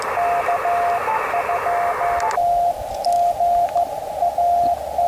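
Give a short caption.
Morse code (CW) received on a Yaesu FT-817 portable transceiver: a single steady beep of about 650 Hz keyed in dots and dashes, with other stations sending callsigns to answer a summit activator's call.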